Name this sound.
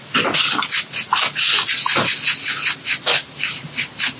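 brush pen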